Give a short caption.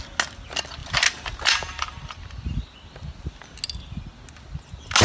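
Sharp clicks and snaps of a cheap single-shot, cock-action spring airsoft Uzi being cocked and fired.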